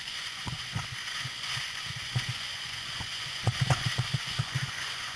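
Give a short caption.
Wind buffeting a handheld camera's microphone, a steady rushing hiss with low irregular rumbles.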